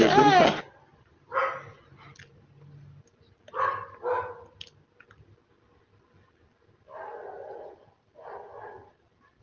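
A dog barking: two pairs of short barks, then two longer, fainter sounds near the end.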